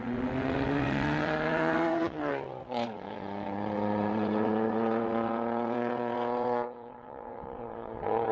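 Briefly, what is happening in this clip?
Saab 9-3's engine accelerating hard.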